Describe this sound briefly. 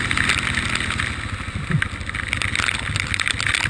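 ATV engine running under throttle as the quad drives through flooded trail water.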